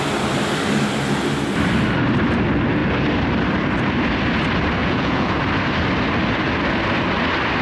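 Turboprop engines of an AC-130 gunship running on the ground, a steady propeller drone. About two seconds in, this gives way to the even engine noise of a Lockheed C-5M Super Galaxy's turbofans as the big transport rolls down the runway.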